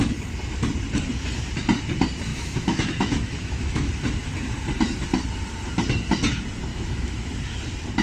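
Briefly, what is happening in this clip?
Electric commuter train running past close by, its wheels clicking repeatedly over the rail joints over a steady rumble.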